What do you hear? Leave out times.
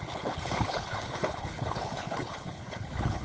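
Mud and water sloshing and splashing as a pair of bullocks wade through a flooded paddy field, dragging a leveling board through the mud.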